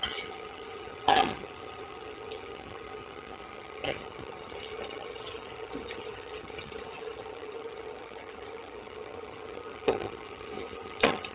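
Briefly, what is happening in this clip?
A non-stick kadai and a steel bowl clank against each other a handful of times as thick curry is tipped from the pan into the bowl.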